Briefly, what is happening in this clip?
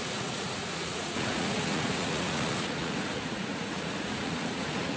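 Rushing water of a small woodland stream: a steady, loud roar that shifts abruptly in tone a few times.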